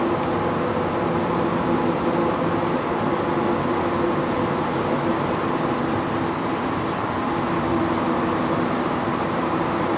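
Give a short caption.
Rubber-tyred Montréal Métro train running between stations, heard from inside the car: a steady rumble with several held tones over it.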